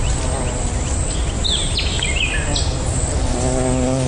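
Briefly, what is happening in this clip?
Nature ambience: a steady high insect buzz.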